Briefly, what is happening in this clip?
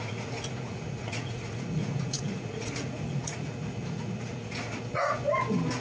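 A dog barking and yipping in short calls.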